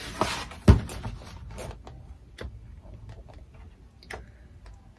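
Cross-stitch kit contents and packaging being handled: a short rustle, a soft knock about a second in, then a few scattered light clicks and taps.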